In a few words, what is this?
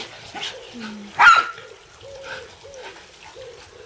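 dog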